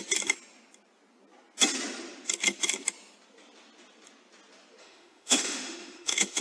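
Three shots from an Airmaks Krait L .22 air rifle: sharp reports about two to four seconds apart. Each report trails off over about a second and is followed by a quick run of three or four clicks as the action is worked for the next pellet.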